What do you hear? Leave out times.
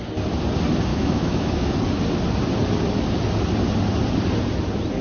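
Waterfall.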